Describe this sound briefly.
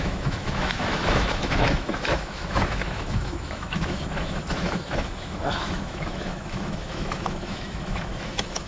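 Wind buffeting the microphone as a gravel bicycle is ridden over a rough off-road trail, with tyres crunching and the bike rattling and knocking over the bumps.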